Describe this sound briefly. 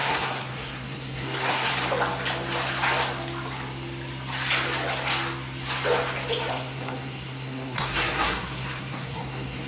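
Wet plastic cheese molds and boards being handled and shifted in a wooden cheese press, giving irregular splashy knocks and rustles.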